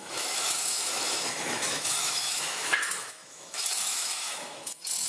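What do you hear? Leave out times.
A manual chain hoist being hauled: the chain rattles through the block and the ratchet pawl clicks on and on, with brief pauses.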